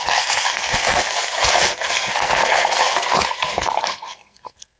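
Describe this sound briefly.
Plastic shipping packaging crinkling and rustling as it is handled and folded.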